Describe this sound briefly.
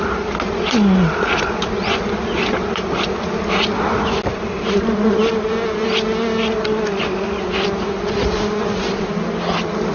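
Wild honey bees buzzing steadily around a freshly cut honeycomb, with a few sharp clicks.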